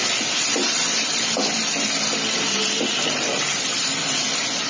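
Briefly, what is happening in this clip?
Watery masala gravy sizzling in a kadhai on a high flame, freshly thinned with half a bowl of water, while a wooden spatula stirs it with a few light knocks against the pan.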